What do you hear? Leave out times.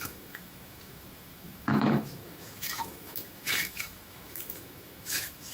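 Clear glitter slime being squeezed and kneaded by hand, giving irregular wet squelches and small clicking pops.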